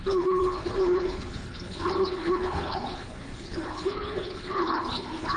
Village street corner, traffic sound, Karaoke, Bird cry, Bread vendor